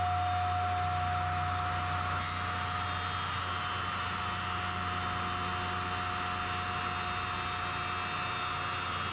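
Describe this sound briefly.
APS3000 CNC surfboard shaping machine running its circular cutting blade through a polyurethane foam blank: a steady high whine from the spinning blade over a low machine hum and the hiss of cutting.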